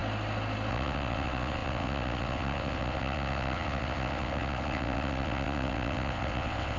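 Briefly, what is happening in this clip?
Diesel engine of a Case 580D backhoe loader running steadily with a deep hum, swelling a little now and then as the rear backhoe arm works in the ditch.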